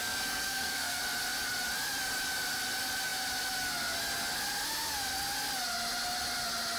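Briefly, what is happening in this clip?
FPV racing drone's brushless motors and propellers whining at high speed, heard from the onboard camera with rushing prop wash and wind noise.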